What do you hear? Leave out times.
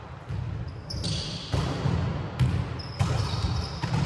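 Volleyballs being struck by hands and bouncing on a wooden sports-hall floor: an irregular scatter of sharp thuds and slaps, echoing in the large hall, with a few short high squeaks.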